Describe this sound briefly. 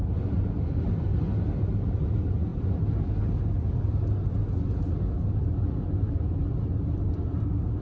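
Steady low rumble of road noise inside a moving car driving on a highway.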